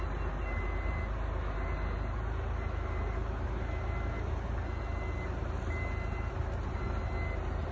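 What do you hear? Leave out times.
Heavy diesel earthmoving machine running steadily with a deep engine rumble, its reversing alarm giving a steady series of evenly spaced high beeps.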